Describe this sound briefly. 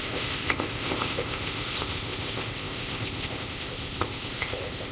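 Sliced shallots sizzling in hot oil in an aluminium pressure cooker, with a steady hiss, while a wooden spatula stirs them and scrapes and clicks against the pot.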